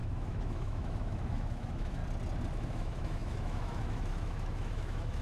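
Steady low rumble of small vehicle engines running close by, over even wind and rolling noise.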